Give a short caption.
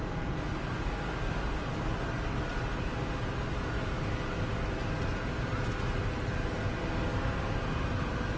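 A steady mechanical drone: a low rumble with several faint humming tones layered over it, unchanging throughout.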